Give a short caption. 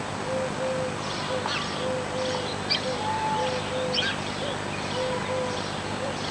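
Steady hiss and hum from the nestbox microphone, with faint bird calls from outside.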